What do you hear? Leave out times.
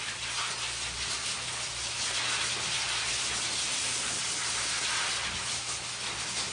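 Pet grooming hose dryer blowing air onto a puppy's coat: a loud, steady rushing hiss over a constant low motor hum, dipping slightly now and then.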